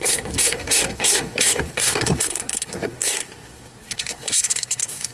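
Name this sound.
ratchet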